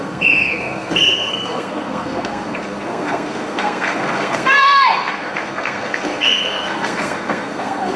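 Children shouting kiai during a karate kata: one loud shout about five seconds in that falls in pitch, and shorter high-pitched cries near the start and again later. Under them run the murmur of an echoing sports hall and small snaps of movement.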